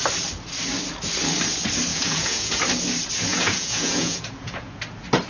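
Compressed-air spray gun hissing in three long blasts with two short breaks, then cutting off; a sharp knock near the end.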